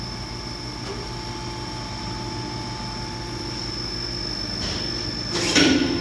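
Engel ES 330/80 HL hydraulic injection moulding machine running: a steady low hum with a high whine over it. A loud, short noisy clatter about five and a half seconds in.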